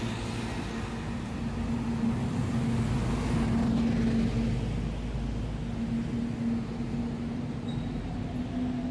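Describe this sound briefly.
Street traffic: a steady rumble of cars on the road.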